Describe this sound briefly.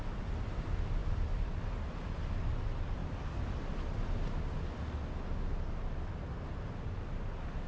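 Steady noise of a car ferry under way: wind buffeting the microphone and water rushing past the hull over a low engine rumble.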